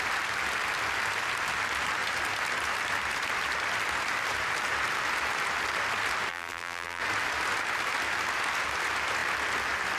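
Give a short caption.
A large audience applauding steadily at the close of a speech, as an ovation.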